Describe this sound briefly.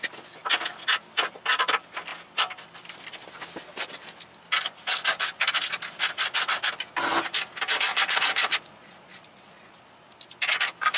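Fast ratcheting clicks in several short bursts, with scraping and light knocks of metal parts, from hand work on a scooter frame during reassembly.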